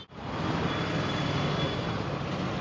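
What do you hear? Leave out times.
Street traffic noise from passing vehicles, steady throughout.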